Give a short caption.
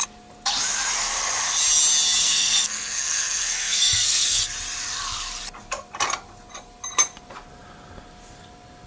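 Angle grinder with a cutoff wheel cutting steel square tubing: a steady motor whine under several bursts of hissing abrasive cutting as the wheel bites into the metal.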